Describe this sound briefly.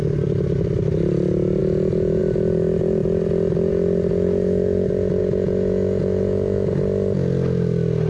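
Honda 50 mini bike's 49cc single-cylinder four-stroke engine running as it rides along.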